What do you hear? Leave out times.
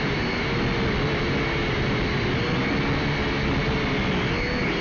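Quadcopter drone's electric motors and propellers running loudly and steadily, their whine drifting up and down in pitch as it flies.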